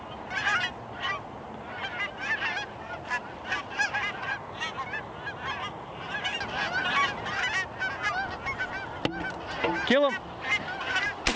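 A flock of Canada geese honking continuously as it circles in to land. Near the end comes a single shotgun blast.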